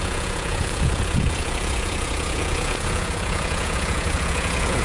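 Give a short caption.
MAN LE280 heavy fire engine's diesel engine running and growing louder as it pulls out and passes.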